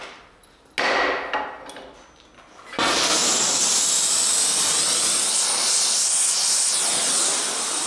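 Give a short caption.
Sharp metal snaps and clanks.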